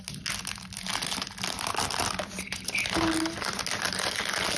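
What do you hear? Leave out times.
Crinkly cellophane sleeves of planner stickers being opened and handled, a dense, irregular crackling.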